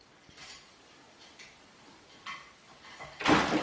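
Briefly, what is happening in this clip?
A few faint small knocks.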